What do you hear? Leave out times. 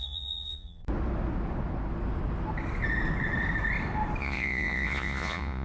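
Electric scooter riding over rough ground with rumbling tyre and wind noise.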